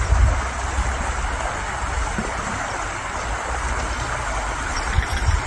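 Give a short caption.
Small snowmelt stream flowing and babbling steadily over stones.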